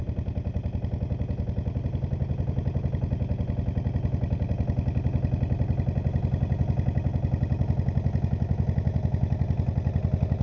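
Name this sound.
tractor engine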